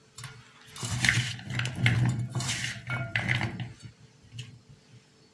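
Raw potato sticks being tossed and turned by hand in a stainless steel bowl: a wet, jostling clatter of potato against potato and metal for about three seconds, stopping about three and a half seconds in.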